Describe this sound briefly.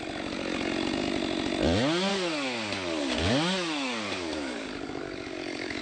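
Stihl MS462 C-M two-stroke chainsaw cutting through logs at full throttle: two long steady cuts.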